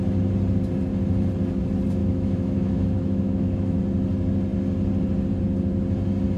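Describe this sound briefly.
Diesel multiple unit running under way, heard from on board: a steady engine drone over the low rumble of the train.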